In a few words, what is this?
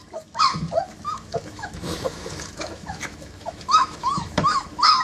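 puppy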